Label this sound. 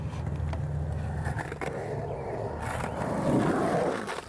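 skateboard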